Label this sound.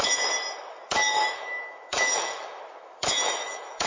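pistol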